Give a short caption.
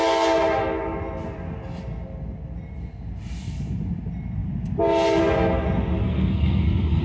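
CSX freight locomotive sounding its air horn for a grade crossing: three chord blasts.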